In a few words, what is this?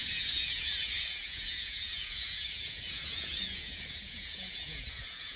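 bird flock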